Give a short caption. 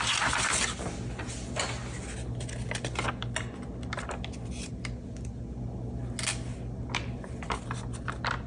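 Paper and cardstock handled on a cutting mat.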